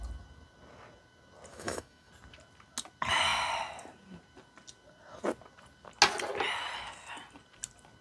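Wooden chopsticks clicking and tapping against a bowl of skewered fish cakes, with two louder breathy hissing sounds a few seconds apart, the second starting with a sharp click.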